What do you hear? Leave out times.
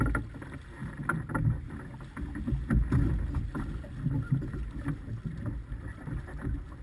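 Water rushing and splashing along the hull of a heeled sailboat under way, with a gusty low rumble and scattered knocks.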